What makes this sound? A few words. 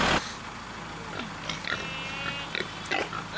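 tractor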